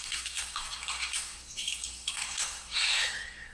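Computer keyboard typing: an uneven run of quick key clicks as a line of code is entered.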